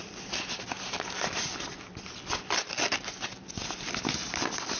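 Brown kraft paper crinkling and tearing as it is pulled open by hand from around a potted plant, with irregular crackles and a few sharper rips.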